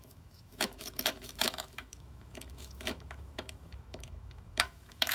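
A motorcycle key and its keyring jangling and clicking as the key is pushed into and worked in a sticking Kawasaki Z1000 ignition lock, pressing graphite lubricant into the cylinder. Several short metallic jingles come in the first half, then two sharp ones near the end.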